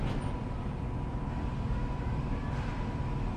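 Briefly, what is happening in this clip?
Steady low rumble of ventilation or air-conditioning machinery, with a faint steady high-pitched tone running through it.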